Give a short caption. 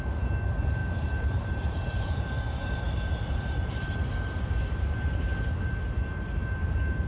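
Freight train cars rolling steadily past a grade crossing: a continuous low rumble of wheels on rail.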